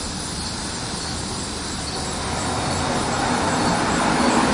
Recorded with Zoom IQ7 and IPhone SE2020 and then trimmed and volume adjusted from larger file with Goldwave on the PC. On a lazy breezy Saturday on the front porch in Atchison KS. Neighbor kids from the nextdoor apartment play in their entryway. Bugs, crickets and anual cicadas active during most of the day are heard, along with some birds toward the end. A few cars go by on what is a pretty busy street during the week. Occasionally the thin-walled square metal down-spout bangs the porch rail near me in a wind that occasionally comes gusting around the house.